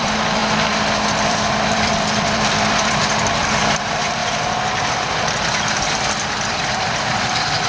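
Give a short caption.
Diesel farm machinery at work: a John Deere 8800 self-propelled forage harvester and tractors running steadily under load.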